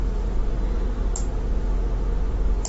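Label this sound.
computer clicks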